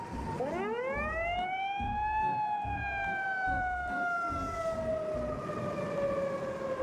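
Fire truck siren wailing. It climbs steeply in pitch for about two seconds, then slowly sinks and starts climbing again near the end, with a low engine rumble beneath.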